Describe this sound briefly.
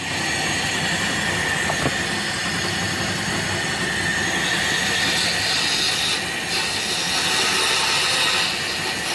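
Multi-speed bandsaw with a 3/4-inch blade cutting through thick layered plywood, a continuous sawing noise over a steady high tone from the running saw.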